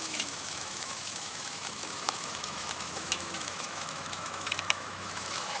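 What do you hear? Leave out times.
Wood fire crackling under a steel pan, with a steady sizzling hiss from the hot liquid in the pan and many small irregular snaps.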